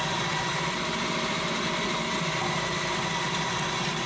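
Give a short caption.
Electric food processor running steadily, chopping boneless chicken mixture for kofta into a fine mince.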